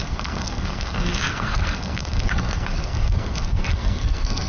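Orange plastic spoon stirring cooked rice in a metal camping cup: scattered soft clicks and scrapes over a low rumble.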